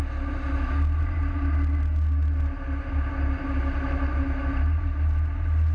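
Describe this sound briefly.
A pilot boat's engines running steadily, a low rumble with a constant hum.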